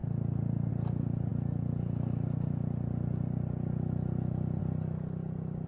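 Motorcycle engine running steadily as the bike is ridden along a road.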